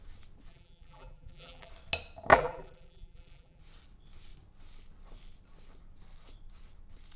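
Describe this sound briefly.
A utensil stirring stiff, dry peanut butter dough in a glass mixing bowl, with irregular knocks and clinks against the glass.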